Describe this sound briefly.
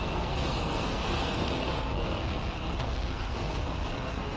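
Yamaha MT-07's parallel-twin engine under way, half buried in heavy wind rumble on the rider's chest-mounted camera, its pitch rising and falling with throttle and gear changes.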